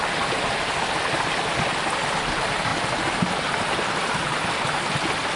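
Shallow creek water running steadily, an even rushing sound, with one small click about three and a half seconds in.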